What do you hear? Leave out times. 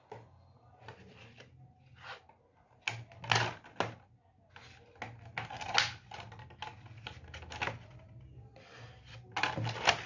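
Crinkling and clicking of a thin green plastic-bottle sheet being handled and pressed flat while a leaf shape is traced on it.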